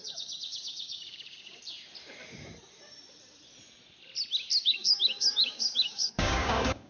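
Bird-like chirping: a run of rapid, evenly repeated high chirps, a fainter lull, then another quick run of chirps, cut by a short, loud burst of noise near the end.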